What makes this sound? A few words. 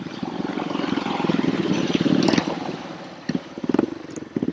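motorcycle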